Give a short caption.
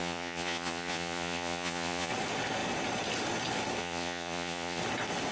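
Boiling water poured from a kettle onto pieces of yellowtail head in a stainless steel bowl, a steady splashing with many small ticks as the bowl fills. This is the scalding step that loosens scales and blood from the fish.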